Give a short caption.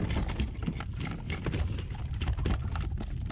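Wind buffeting the microphone in a steady low rumble, over a dense, irregular patter of splashing water around the kayak.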